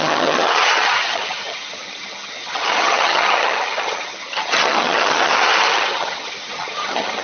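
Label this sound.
sea waves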